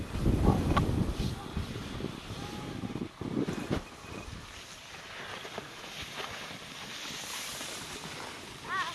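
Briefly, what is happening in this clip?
Snowboards sliding and scraping over snow in swells of swishing noise, with wind on the microphone and faint voices now and then.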